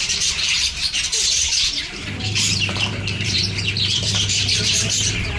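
A flock of budgerigars chattering, a dense, continuous run of quick high chirps.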